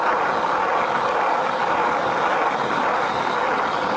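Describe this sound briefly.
Steady rolling roar of wheels running fast on asphalt as a skateboard rides downhill.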